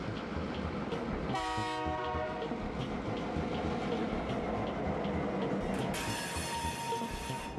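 Diesel freight locomotives passing close by, engines running with a steady, rhythmic clatter of wheels over the rail joints. A short locomotive horn blast of about a second sounds about a second in. About five and a half seconds in comes a high-pitched wheel squeal lasting nearly two seconds.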